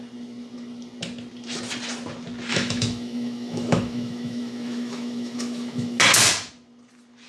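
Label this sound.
nail gun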